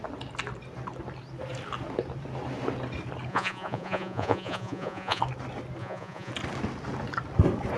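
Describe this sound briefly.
Close-up eating sounds of rice and chicken curry eaten by hand: chewing and wet mouth noises, with fingers working the rice on a steel plate. The whole is a run of short sharp clicks, over a steady low hum.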